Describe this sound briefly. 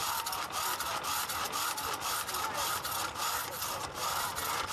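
A flywheel-driven drag saw's long crosscut blade working back and forth through a log, making a steady, rhythmic rasp with each stroke.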